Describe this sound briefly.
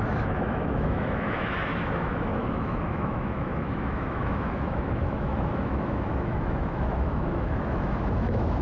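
Wind buffeting the microphone in uneven gusts over a steady wash of passing road traffic.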